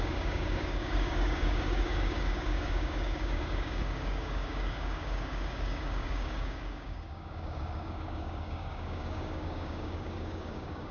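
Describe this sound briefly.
Heavy diesel semi-truck engines idling steadily with a deep rumble.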